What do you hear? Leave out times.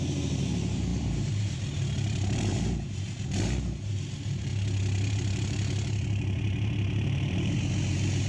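6.7L Cummins inline-six turbo diesel idling, heard right at its 4-inch exhaust fitted with a 6-inch tip. It is blipped a few times.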